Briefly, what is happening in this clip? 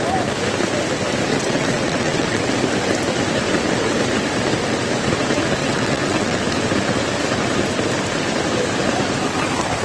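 Heavy rain pouring down on a street: a dense, steady hiss of downpour hitting pavement and surfaces.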